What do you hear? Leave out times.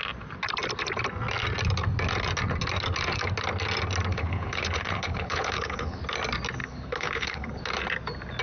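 Glass marbles rolling and clicking through a wooden marble run, its tilting wooden tracks knocking as they tip to lift marbles up a step.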